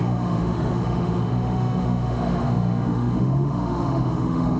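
Small engines of motorized bumper boats running in a steady drone.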